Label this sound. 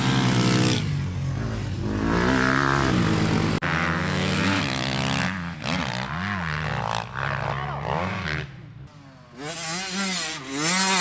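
dirt bike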